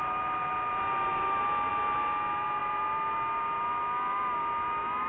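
DJI FPV drone's motors and propellers whining in flight: a steady high hum with a second tone that drifts in pitch and briefly rises and falls near the end.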